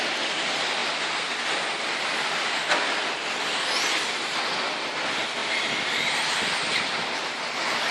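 Radio-controlled short-course trucks running on an indoor dirt track: a steady wash of tyre and drivetrain noise with faint motor whines, one rising about three and a half seconds in, and a sharp click about two and a half seconds in.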